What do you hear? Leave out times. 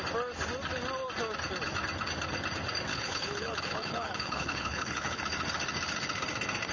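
The Sooperdooperlooper steel roller coaster train rattling and clattering along its track, heard continuously and loudly from a seat on the train.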